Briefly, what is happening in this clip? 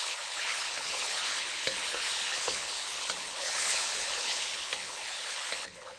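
Seafood stir-frying in a hot wok with sauce just poured in: loud sizzling as a wooden spatula stirs and scrapes.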